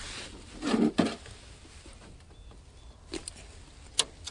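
Handling noise from landing a northern pike at the side of a small boat: two dull knocks close together about a second in, then two short sharp clicks later on.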